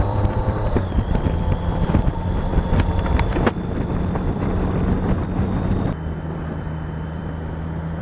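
BMW K75's three-cylinder engine running steadily at cruising speed, with wind rushing over the microphone. Crackling clicks in the wind noise stop abruptly about six seconds in.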